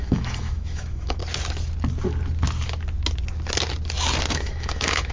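Clear plastic sleeve and paper sticker sheets crinkling and rustling as the sheets are worked back into the sleeve by hand, in irregular crackles that come thicker about three and a half seconds in and again just after five.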